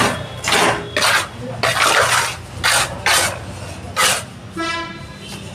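Mason's steel trowel scooping cement mortar from a metal pan and spreading it over bricks: a run of about seven short scrapes and clinks of metal on metal and on wet mortar.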